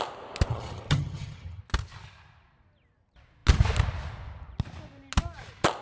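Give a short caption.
Repeated gunshots at uneven intervals, some single and some in quick runs, each trailing off in a long echo.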